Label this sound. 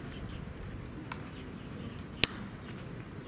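baseball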